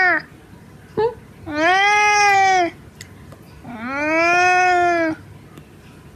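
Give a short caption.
Brown tabby-and-white domestic cat meowing insistently: three long wailing 'uwaan' meows that rise and fall in pitch, with a short chirp between the first two. A hungry cat on a diet begging for food.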